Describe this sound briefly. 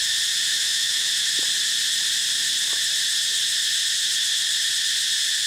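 Dense insect chorus: a loud, steady, shrill drone of several high pitches that never lets up.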